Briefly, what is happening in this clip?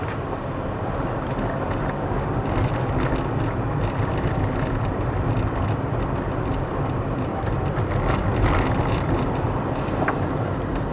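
A moving car's road and engine noise.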